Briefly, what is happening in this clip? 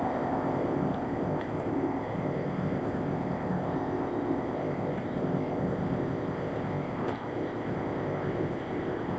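Steady hum and rumble of machinery in a deep underground railway station.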